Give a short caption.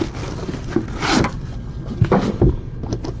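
Cardboard trading-card hobby boxes handled on a table: irregular knocks, taps and clicks as the boxes and their lids are opened, moved and set down.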